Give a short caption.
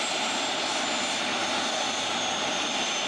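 Embraer E170's General Electric CF34 turbofan engines running with a steady jet whine and rush.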